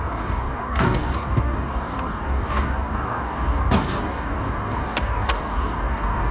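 A spade digging into clay soil and tipping it into a metal wheelbarrow: a few short scrapes and knocks, spaced a second or so apart, over a steady low hum.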